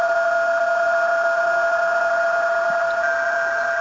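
Yaesu FT-847 transceiver's loudspeaker playing PSK digital-mode signals: steady tones over band hiss, with another signal starting at a slightly higher pitch about three seconds in.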